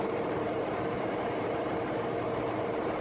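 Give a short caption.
Cab noise of an M35A2 2½-ton military truck under way, heard from inside the cab: its multifuel turbo-diesel engine and the road noise make a loud, steady drone with a steady hum running through it.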